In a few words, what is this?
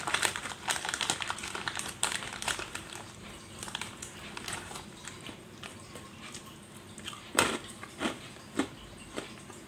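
crackling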